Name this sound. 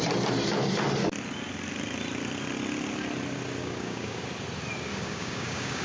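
motorcycle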